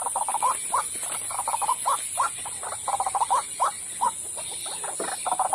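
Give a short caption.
White-breasted waterhen (ruak-ruak) calling.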